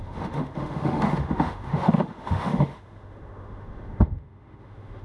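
Rustling and knocking handling noise on a small fishing boat for about three seconds, then a steady low background and a single sharp thump about three and a half seconds in.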